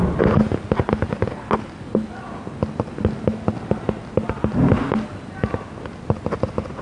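Fingers tapping out a message on a smartphone's touchscreen keyboard: a string of light, irregular clicks, several a second, with one louder knock about half a second in.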